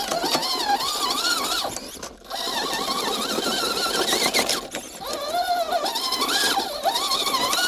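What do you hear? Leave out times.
Whine of a radio-controlled truck's electric motor, rising and falling in pitch with the throttle, with several brief breaks.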